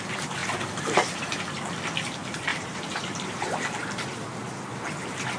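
Young mallard ducklings dabbling and feeding at the water surface of a plastic kiddie pool, making many small irregular splashes and drips.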